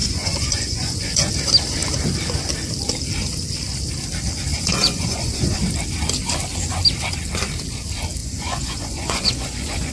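Dal pakoras deep-frying in hot oil in a wide metal karai: a steady sizzle with scattered crackling pops, and one sharper click about four and a half seconds in.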